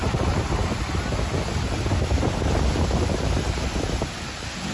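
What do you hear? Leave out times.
Wind buffeting the microphone on a moving boat.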